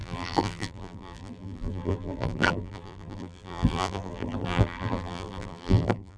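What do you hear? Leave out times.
Scattered clicks, knocks and rustling from people moving in a small aircraft's cabin and handling its equipment.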